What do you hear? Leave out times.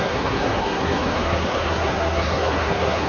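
Shallow creek running over rocks, a steady rush of water.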